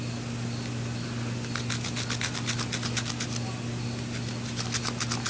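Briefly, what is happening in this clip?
A small knife blade sawing and scraping through the plastic hull of a 12-gauge shotgun shell, in four bursts of rapid scratchy clicks with two single sharp clicks between them.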